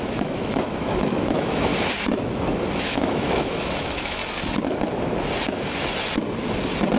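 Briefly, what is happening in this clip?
Fireworks display.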